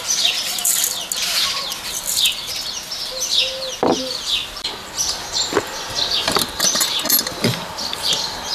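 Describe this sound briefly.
Small birds chirping over and over.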